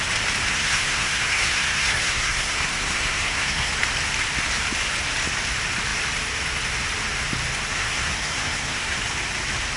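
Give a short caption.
Steady outdoor background hiss.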